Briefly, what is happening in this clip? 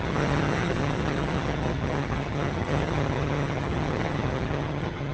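Heavy wind buffeting on the microphone of an open Caterham 7 at track speed, with the car's engine running underneath.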